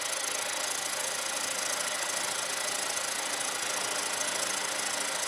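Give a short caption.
Milling machine running steadily.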